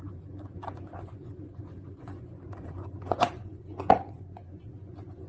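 A small cardboard phone box being handled and opened by hand: light scraping and tapping of cardboard, with two sharper knocks a little under a second apart near the middle, over a steady low hum.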